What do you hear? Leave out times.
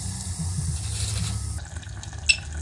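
Yeast donuts deep-frying in a pot of hot oil, the oil sizzling and bubbling steadily.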